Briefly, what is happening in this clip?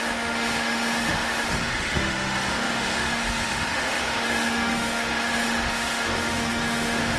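Pressure washer running steadily: a constant motor hum under the hiss of the water jet blasting dirt off a concrete slab.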